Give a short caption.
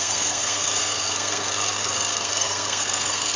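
Wood lathe running steadily with a low motor hum while a skew chisel and a 13 mm sizer cut the base tenon on a spinning maple spindle.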